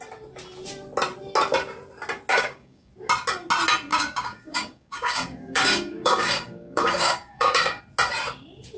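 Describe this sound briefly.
A spoon scraping and knocking against the inside of an aluminium saucepan as cooked eggplant, fish and tomato stew is emptied into a stainless steel bowl: a run of irregular metal clinks and scrapes.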